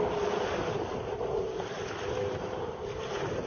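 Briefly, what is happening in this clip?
Sea-Doo GTI jet ski running at speed in the distance, a steady engine drone that wavers a little as it turns. Wind buffets the microphone throughout.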